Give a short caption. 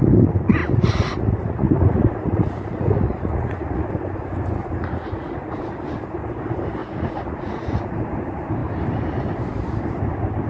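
Steady hum of distant city traffic with light wind on the microphone.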